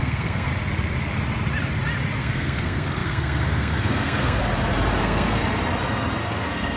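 Steady outdoor background rumble and hiss, with a slow swell midway and a few thin, steady high tones joining near the end.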